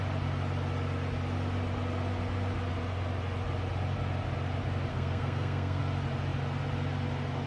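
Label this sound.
car engine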